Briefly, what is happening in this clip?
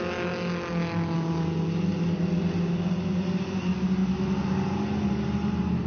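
Several mini stock race cars' four-cylinder engines running at racing speed, rising and falling in pitch as they circle.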